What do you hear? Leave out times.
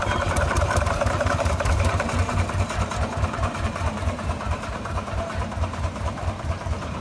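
Miniature steam traction engine running along.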